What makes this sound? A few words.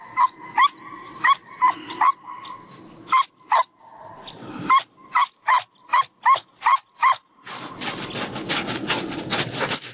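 dog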